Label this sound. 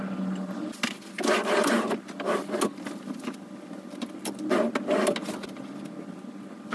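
vacuum cleaner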